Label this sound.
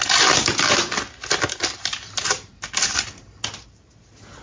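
foil wrapper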